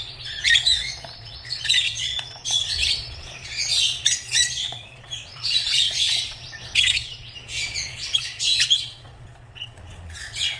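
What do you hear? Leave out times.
Lovebirds chirping and squawking in quick, shrill bursts, over and over with short pauses between the bursts.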